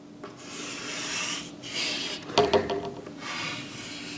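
Chalk scraping across a chalkboard in several drawn strokes, each about half a second to a second long, with short pauses between them.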